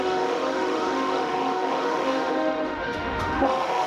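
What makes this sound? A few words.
freight train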